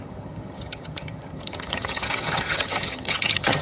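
Clear plastic bag around a hard plastic CGC comic slab crinkling as the slab is handled and turned over, starting about one and a half seconds in, with a sharp click near the end.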